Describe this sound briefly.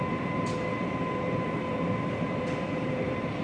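A light rail car standing at a platform, its onboard equipment giving a steady hum: a constant high-pitched whine over a low rumble, heard from inside the car.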